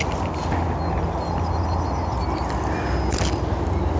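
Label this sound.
catapult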